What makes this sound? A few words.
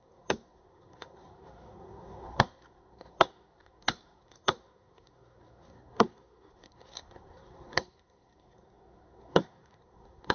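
axe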